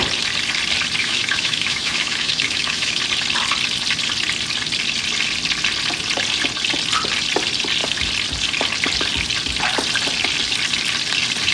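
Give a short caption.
Flour-coated chicken drumsticks frying in hot oil in a stainless steel pan: a steady sizzle with small crackles and pops.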